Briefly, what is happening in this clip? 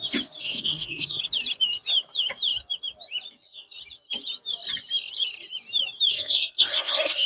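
Towa towa (chestnut-bellied seed finch) singing.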